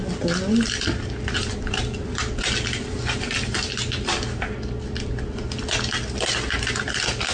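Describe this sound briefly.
Scissors snipping through plastic wrapping, with the plastic crinkling.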